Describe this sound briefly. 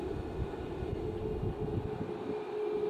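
Airbus A220 with Pratt & Whitney geared turbofans, loud jet noise with a steady whine as it lands.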